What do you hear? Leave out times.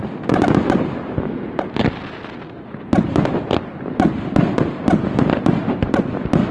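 Fireworks display.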